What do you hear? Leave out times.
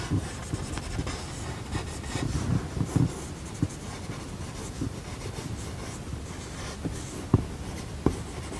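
Coloured pencil scratching on drawing paper in many short, quick strokes, coming in runs with brief pauses between them.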